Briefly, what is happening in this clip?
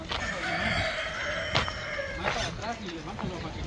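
A rooster crowing.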